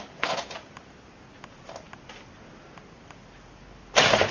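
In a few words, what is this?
play tent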